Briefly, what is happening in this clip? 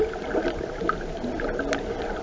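Muffled underwater noise picked up by a submerged camera.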